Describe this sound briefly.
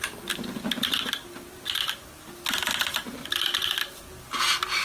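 Typing on a TX1800 aluminium-case custom mechanical keyboard with lubed Cherry MX Black linear switches and thick ABS Cherry-profile keycaps.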